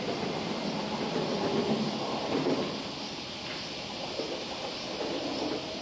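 Train running on the tracks at a station: a steady rumble with a few sharp knocks.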